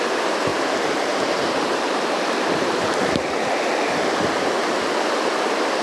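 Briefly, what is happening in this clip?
River water rushing over rocks in a riffle.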